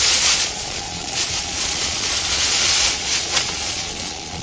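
Plastic bags rustling and crinkling in the hands as cheese is bagged, swelling and fading in patches.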